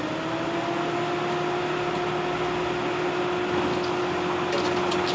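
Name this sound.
vehicle engine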